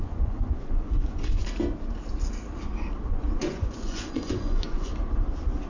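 Handling noise from a KYT RC-7 full-face motorcycle helmet being lifted, turned over and set down on a table: light knocks and clicks of its hard shell, rustling of its black plastic wrapping, and low thumps.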